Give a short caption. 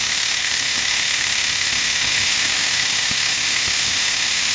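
Impact driver running flat out, with its hammer mechanism impacting rapidly as a 1/4-inch Hercules high-speed-steel hex-shank impact bit grinds through 304 stainless steel. The steady, unbroken noise is a bit overspeeding and going dull under heavy resistance.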